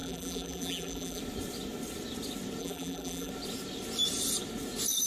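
Model steam launch's whistle sounding briefly near the end as a shrill high note, after a short hiss about three and a half seconds in, over a steady low background noise.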